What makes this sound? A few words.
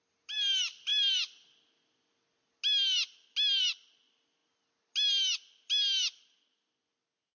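blue jay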